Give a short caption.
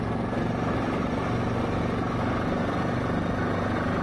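ATV engine running at a steady cruising speed under way.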